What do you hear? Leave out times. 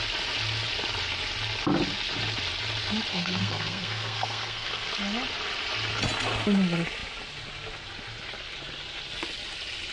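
Whole tilapia deep-frying in a large pot of hot oil, a steady loud sizzle with a few sharp clicks.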